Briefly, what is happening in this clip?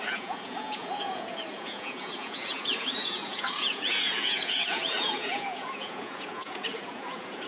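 Wild birds calling.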